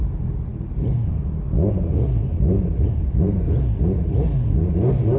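Motorcycle engine revved in short repeated throttle blips, about two a second, over a steady low rumble, with the bike standing still.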